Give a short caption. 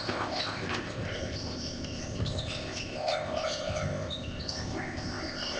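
A basketball being dribbled and bounced on the hardwood floor of a school gymnasium during a game, mixed with players' and spectators' voices calling out across the court.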